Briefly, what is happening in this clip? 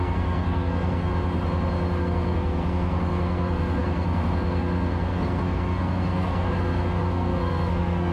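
Ventrac 4500Z compact tractor's engine running at a steady speed while it mows tall grass with its 72-inch finish mower deck, heard from inside the enclosed cab. A steady drone with no change in pitch or loudness.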